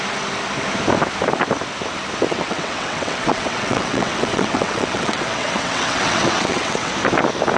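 Wind rushing over the microphone in uneven gusts, with surf washing on a reef-lined beach behind it.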